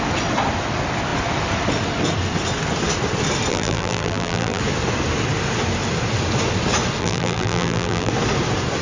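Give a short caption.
Double-stack intermodal freight train rolling past, a steady loud rumble of wheels on rail with a few faint clacks.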